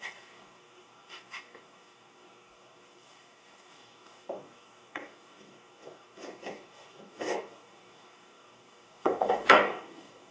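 Double-pin mortise gauge scratching scribe lines into curly maple, in a few short scrapes with light knocks as the gauge and board are handled. The loudest scrape comes near the end.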